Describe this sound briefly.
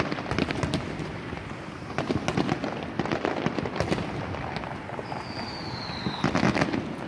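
Aerial fireworks display: a dense, irregular run of bangs and crackles as shells burst.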